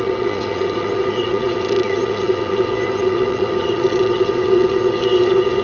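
A steady hum of several held pitches, with a few short, faint bird chirps now and then.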